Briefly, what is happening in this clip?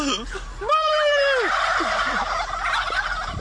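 A large flock of domestic turkeys gobbling together in two waves.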